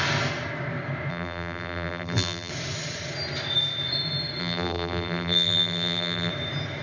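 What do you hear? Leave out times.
Industrial-style soundscape over the show's speakers.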